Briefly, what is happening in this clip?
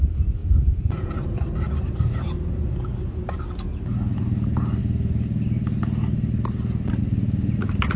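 Hand-handling sounds of camp cooking: scattered sharp clicks and knocks from a plastic food container's snap lid being opened and a spoon against a stainless steel cup on a small folding wood stove.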